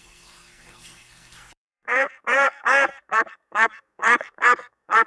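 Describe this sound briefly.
Duck quacking.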